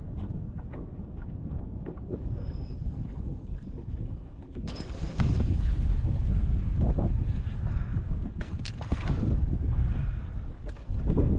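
Wind buffeting the microphone over choppy water, with water lapping at an aluminium boat's hull; the wind gets stronger about four and a half seconds in. A few knocks from gear being handled come near the end.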